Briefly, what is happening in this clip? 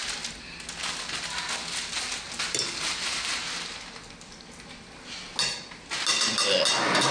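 Cutlery clinking and scraping against plates during a meal: a few separate clicks.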